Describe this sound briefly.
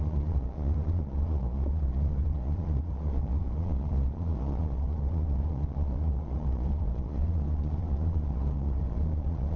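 Steady road and engine noise of a car driving along, a constant low rumble with a rushing hiss over it.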